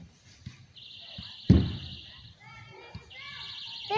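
A single heavy thump on the ground about halfway through, as a child's body comes down on the lawn during a tumbling move, with a short click just before. A steady high-pitched buzz comes and goes around it.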